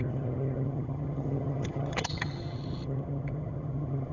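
Steady low rumble of approaching diesel freight locomotives. A sharp click comes about two seconds in, followed by a brief faint high whine.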